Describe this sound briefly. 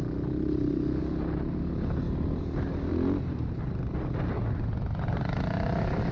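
ATV engine running under way, its pitch rising and falling repeatedly with the throttle.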